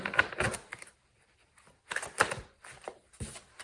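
A deck of tarot cards shuffled by hand: a rapid run of card flicks and clicks for about a second, then quiet, then two shorter runs of clicks.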